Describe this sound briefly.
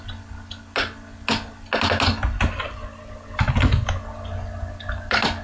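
Computer keyboard and mouse clicks: a scattered, irregular series of sharp taps as a short entry is typed into a dialog box, over a faint steady low hum.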